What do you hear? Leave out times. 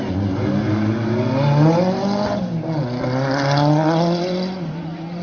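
Rally car engine revving hard through the gears, its pitch climbing and dropping back again and again with each shift and lift.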